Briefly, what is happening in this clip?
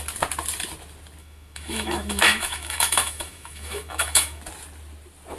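Handling of a round woven rattan bag: scattered light clicks and rustles from the stiff woven shell and its fastening.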